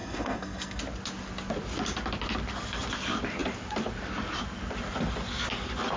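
Scattered plastic clicks and knocks as the black plastic cover over the handle pivot of an Ego electric lawn mower is worked loose and lifted off the mower body.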